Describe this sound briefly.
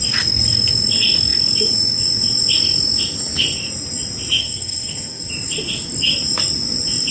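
Night-time chorus of crickets and other insects in tropical forest.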